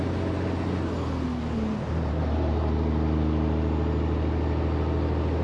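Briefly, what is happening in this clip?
Heavy diesel semi-truck engine running under load while driving.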